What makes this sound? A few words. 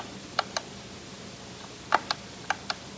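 clicking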